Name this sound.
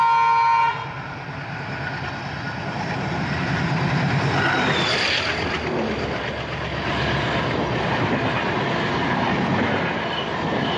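train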